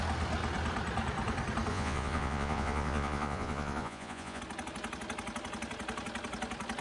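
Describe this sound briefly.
Massey Ferguson 9500 tractor diesel engines running through tall straight exhaust stacks, with a fast, even exhaust beat.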